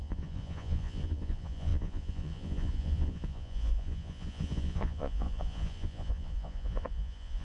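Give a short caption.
Wind buffeting an action camera's microphone over water rushing and slapping under a Starboard Rio Large windsurf board moving fast through chop, with many sharp splashes against the hull.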